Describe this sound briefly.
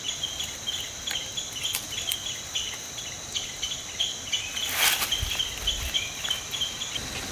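Insects droning steadily at a high pitch.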